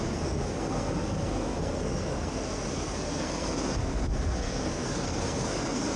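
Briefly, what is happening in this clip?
Sea waves washing steadily on the shore, with wind buffeting the microphone in low gusts.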